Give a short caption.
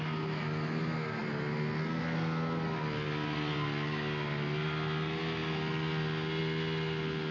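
Motorcycle engine held at high revs through a rear-wheel burnout, at a nearly steady pitch, over the hiss and screech of the rear tyre spinning on asphalt.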